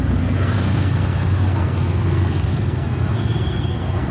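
City street traffic: the engines of passing cars and motorbikes running steadily. A brief high-pitched tone sounds about three seconds in.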